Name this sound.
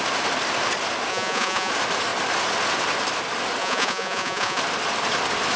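rain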